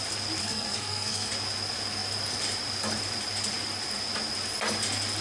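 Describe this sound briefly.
Cabbage and tofu frying in a pan with a steady sizzle while a wooden spatula stirs and breaks up the tofu.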